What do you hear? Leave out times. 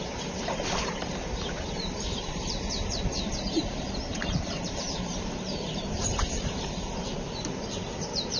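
Small birds chirping continually in outdoor ambience. A few brief splashes and knocks break in.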